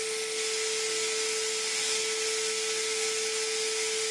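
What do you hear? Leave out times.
Television speaker playing a loud, steady hiss of static with a single steady tone held under it: the off-air signal after an emergency-alert broadcast cuts out.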